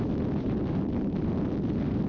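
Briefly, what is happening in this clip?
Heavy wind noise buffeting the microphone at motorway speed on a first-generation Suzuki GSX1300R Hayabusa, over the steady drone of its inline-four engine.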